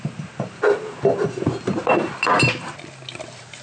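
A husky nosing and licking at a glass jar on a carpet, knocking it so the glass clinks and bumps several times. The loudest knock comes about two and a half seconds in.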